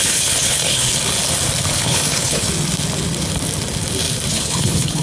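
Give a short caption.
Water poured from a plastic bottle onto the glowing embers of a small wood cooking fire, hissing loudly as it puts the fire out.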